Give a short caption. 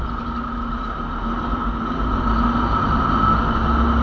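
A truck driving: steady engine and road noise with a constant whine, heard from the outside of the cab.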